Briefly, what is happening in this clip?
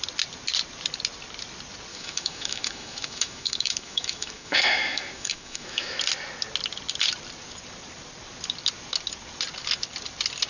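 Hard plastic parts of a Transformers combiner figure clicking and knocking together as one limb robot is pulled off and another is fitted into its port: many irregular sharp clicks, with a few short soft rustles of handling in between.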